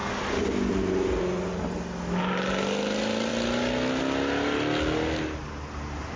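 A car engine accelerating hard: a lower engine rumble for the first couple of seconds, then the engine pulls up through the revs, its pitch climbing steadily for about three seconds before it eases off.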